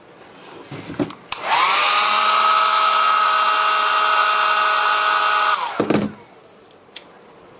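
Small handheld hair dryer switched on: its motor spins up to a steady whine with rushing air, runs for about four seconds, then is switched off and winds down. A few handling knocks as it is picked up and set down.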